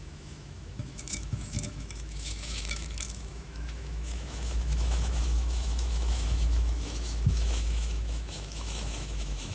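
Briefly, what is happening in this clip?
Plastic crisp packet being handled and torn open.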